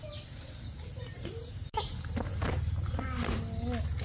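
Steady high-pitched chirring of insects, with a few sharp clicks and knocks in the second half.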